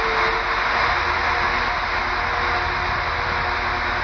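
Northern class 195 diesel multiple unit standing at a platform with its engine idling: a steady low hum under an even hiss.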